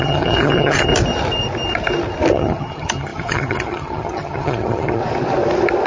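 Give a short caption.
Wind buffeting the microphone over a steady rolling rumble.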